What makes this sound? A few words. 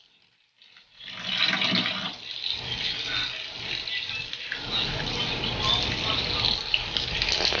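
water splashing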